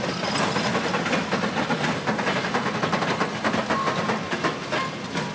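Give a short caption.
Passenger train coaches rolling past, their wheels clicking and clacking irregularly over the rail joints, over a steady rumble and hiss of the moving train.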